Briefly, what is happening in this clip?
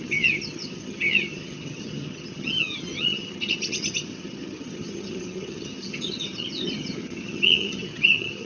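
Garden songbirds calling and singing.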